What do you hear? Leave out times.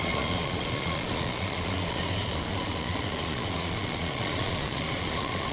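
Steady running noise inside a Sydney S set double-deck electric train carriage under way.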